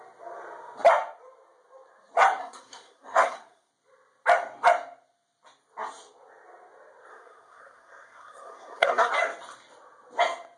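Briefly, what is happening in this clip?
Golden retriever puppy vocalising over its food bowl.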